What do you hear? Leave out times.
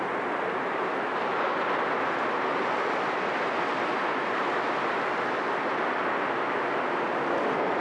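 Steady, even rushing background noise of a harbour waterfront, swelling slightly a few times. No distinct engine tone or horn from the passing container ship stands out.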